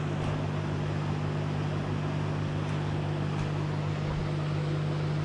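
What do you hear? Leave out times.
Paddlewheel aerators running on a fish pond: a steady motor hum over churning, splashing water.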